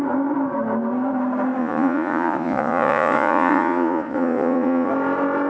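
Car accelerating hard away from a standing start, its engine pitch climbing, falling back at two upshifts about two and a half and four seconds in, then climbing again; loudest around three seconds in.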